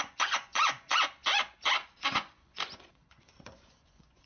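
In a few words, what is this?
cordless drill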